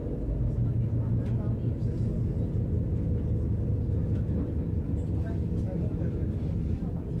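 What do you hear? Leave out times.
Interior of a commuter train car in motion: a continuous rumble and running hum from the train, with passengers' voices over it in the first part.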